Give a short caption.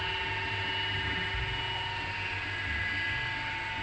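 Steady mechanical whine of a small motor, several held tones over a low rumble.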